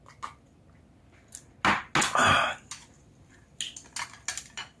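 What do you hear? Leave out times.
Tableware handled at a meal.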